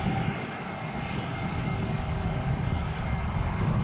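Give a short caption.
Airbus A319CJ jet engines running at low taxi power as the jet rolls past: a steady whine over a low rumble.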